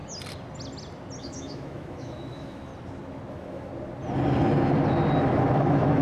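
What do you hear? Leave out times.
A freight car rolling slowly past at close range.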